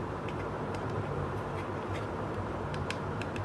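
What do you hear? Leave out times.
Light, irregular clicks and taps of a small plastic toy fridge being handled and turned over in the fingers, over a steady low hum.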